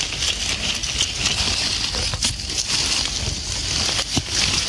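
Crackling and rustling of dry leaf litter and forest soil as a hand works in beside termite mushrooms to dig them out, with a few sharp clicks, over a steady high hiss.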